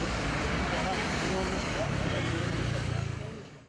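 Loud street noise: traffic with indistinct voices in the background, cutting off suddenly near the end.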